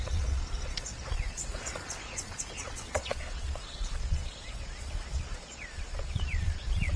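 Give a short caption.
Outdoor ambience: wind gusting on the microphone in low rumbling swells, with short high bird chirps now and then.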